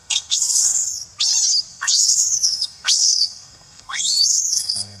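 Infant macaque crying: a rapid series of about seven shrill, high-pitched screams, each sweeping sharply up and then sliding down, coming one after another with barely a pause.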